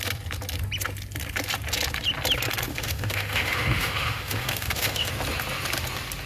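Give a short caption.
Ducklings peeping softly while their feet and bills tap and patter on a plastic mesh floor, making many small quick clicks, over a low steady hum.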